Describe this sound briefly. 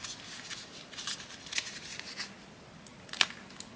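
Soft plastic macaron mold and a yellow plastic lid handled over slime: scattered sharp clicks and crackles as the thin plastic is pressed and flexed to shape and release the slime shell.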